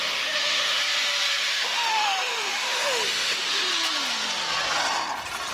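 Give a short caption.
Zip line trolley running along its steel cable.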